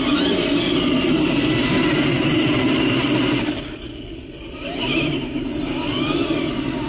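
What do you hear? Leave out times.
Traxxas X-Maxx electric RC monster truck, with a Castle XLX-driven 2028 brushless motor on 8S, doing donuts on dirt and gravel. The motor whine rises and falls with the throttle over the noise of spinning tyres.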